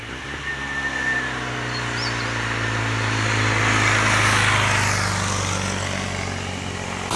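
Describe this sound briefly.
Kawasaki W800 Cafe's air-cooled, 360-degree-crank vertical-twin engine and exhaust heard close up while riding, running steadily.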